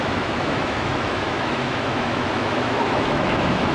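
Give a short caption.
Whitewater river rapids rushing: a steady, dense noise of churning water.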